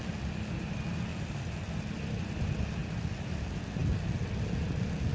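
Wind buffeting a phone's microphone as a low, uneven rumble that grows a little louder about two-thirds of the way in, with a faint, steady high cicada drone behind it.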